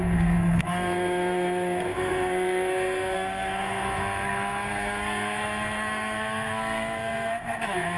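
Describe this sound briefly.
Spec Miata race car's four-cylinder engine heard onboard at high revs, its pitch climbing slowly as it pulls through the gears.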